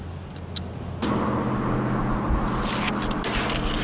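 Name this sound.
snowboard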